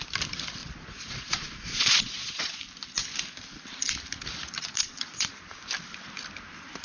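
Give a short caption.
Small fire of dry sticks and leaves crackling.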